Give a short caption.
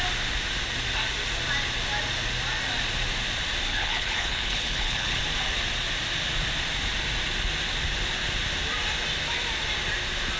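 Outdoor ambience: faint, indistinct voices of people talking some way off, over a steady low rumble and hiss.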